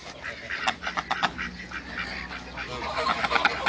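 A group of domestic hybrid mallard ducks quacking in quick, short calls, which come thicker toward the end.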